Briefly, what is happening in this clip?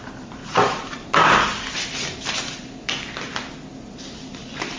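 Phone-box packaging being handled: the cardboard box, a paper sleeve and a plastic case give a string of short, separate scrapes and rustles.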